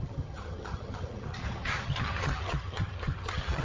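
Scattered hand clapping that starts about one and a half seconds in, individual claps standing out irregularly: applause at the end of a speaker's contribution.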